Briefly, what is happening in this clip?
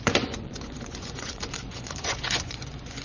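Clear cellophane wrapper being torn and peeled off a small cardboard cream box: irregular crinkling and crackling of the plastic that goes on and off throughout.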